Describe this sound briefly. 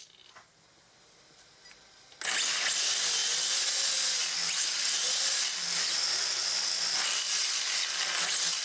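Tamiya TT-01 RC car's electric motor and shaft-driven four-wheel-drive drivetrain running at speed with the wheels spinning in the air, a steady, high whirring.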